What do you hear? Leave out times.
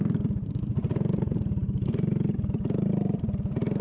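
Small single-cylinder four-stroke off-road engine running hard at close range along a dirt trail, its note shifting up and down with the throttle.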